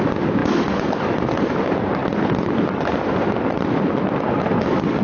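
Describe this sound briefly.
Fireworks and firecrackers going off in a dense, continuous barrage: many overlapping bangs and crackles with no break.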